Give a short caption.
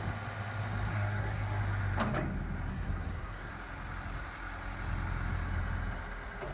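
John Deere 310K backhoe loader's four-cylinder diesel engine running and revving up and down as the machine moves and raises its loader. A high whine climbs and falls with each rev.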